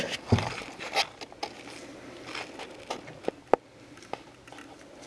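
Nitrile-gloved hands rubbing and scrubbing a resin 3D print in a plastic tub while washing off the uncured resin: irregular crackly rubbing and scraping, with a few sharp clicks about three seconds in.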